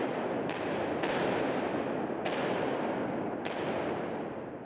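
Five handgun shots fired at an indoor shooting range, unevenly spaced. Each shot rings on in a long echo, and the echo dies away after the last one.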